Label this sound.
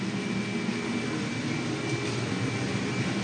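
machine hum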